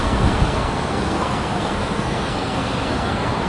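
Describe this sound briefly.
Wind buffeting the microphone over a steady low rumble.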